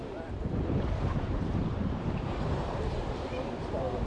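Small waves washing onto a sandy beach, with wind buffeting the microphone, a steady rushing noise that picks up slightly about a second in. Faint voices of people nearby.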